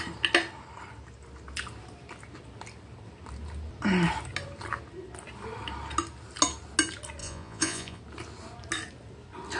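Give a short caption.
Close-up chewing of spaghetti and a hamburger patty, with a metal fork and knife clicking and scraping against the plate. Clicks come irregularly throughout.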